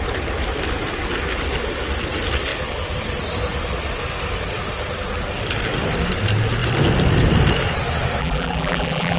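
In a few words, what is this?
mountainboard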